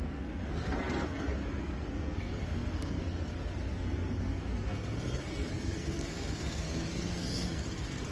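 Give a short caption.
Diesel locomotive engine running with a steady low rumble.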